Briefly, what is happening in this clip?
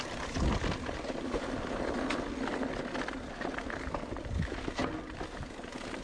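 Electric mountain bike ridden along a dirt trail.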